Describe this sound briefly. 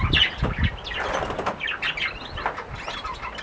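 Many small songbirds in an aviary chirping and twittering continuously, the calls overlapping into a steady busy chatter. A few low thuds come in.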